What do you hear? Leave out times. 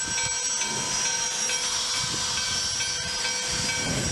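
Nickel Plate Road 765, a 2-8-4 Berkshire steam locomotive, hissing steam with a steady high whine as it creeps forward at walking pace.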